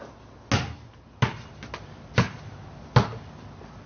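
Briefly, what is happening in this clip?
Basketball dribbled on a painted concrete court.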